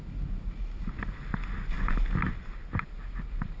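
Skis moving through deep powder snow: a low rustling hiss broken by a series of sharp clicks and knocks, the loudest about three seconds in.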